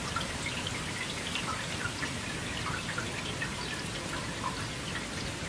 Rain with Thunder and Crow window atmo
atmo, birds, crow, field-recording, germany, nature, rain, summer, thunder, window